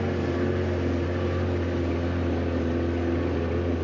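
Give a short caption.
Engine of an amphibious VW Polo car-boat running at a steady speed while it travels on the water: a low, even drone.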